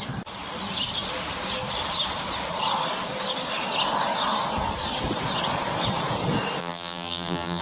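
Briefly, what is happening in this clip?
Horses grazing, tearing and chewing grass, with small birds chirping throughout.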